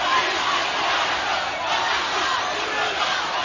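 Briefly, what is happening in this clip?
A large rally crowd shouting and cheering en masse.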